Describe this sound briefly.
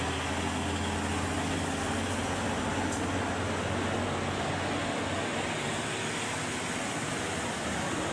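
Two-car JR KiHa 40 diesel railcar train pulling out of a station and moving past close by.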